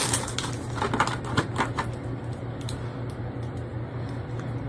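Light clicking and tapping of small items being handled, a quick run of clicks in the first two seconds, then a few sparse ones, over a faint steady hum.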